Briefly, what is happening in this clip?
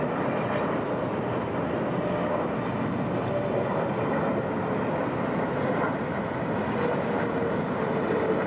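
Jet airliner engines on approach to land, a steady rush of engine noise with a faint tone that slowly drops in pitch.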